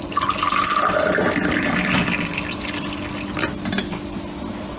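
Hot tea poured from a metal teapot into a tulip-shaped Turkish tea glass, the stream splashing into the glass for about two seconds. The pitch of the pour rises as the glass fills, then the pour tails off.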